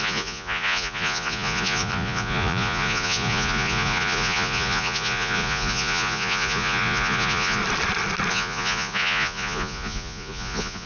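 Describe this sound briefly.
Snowboard sliding and carving down a snow-covered slope: a continuous scraping hiss of the board on snow, full of small crackling ticks.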